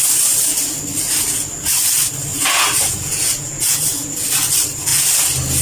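Plastic cling film crinkling and rustling in about five short bursts as it is spread by hand over a tray and a round metal patty ring.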